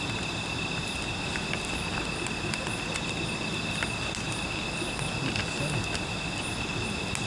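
Night insects chirring steadily and high, while firewood burns in a metal fire pit, crackling with scattered small clicks and two sharp pops, about four and seven seconds in.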